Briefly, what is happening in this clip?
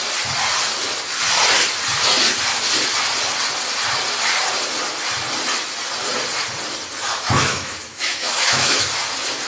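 A plasterer's hand tool scraping and rubbing over fresh fine finishing plaster on a wall. The rasping is steady for most of the time.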